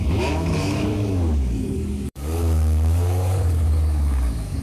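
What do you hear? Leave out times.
Race-built Honda Civic four-cylinder engine through a loud open exhaust, held at a steady high idle and blipped several times, the revs swinging up and falling back each time.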